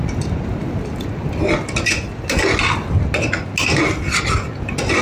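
Metal ladle stirring thick masala gravy in a pressure cooker, scraping against the pot's side and bottom in a run of short rasping strokes that start about one and a half seconds in.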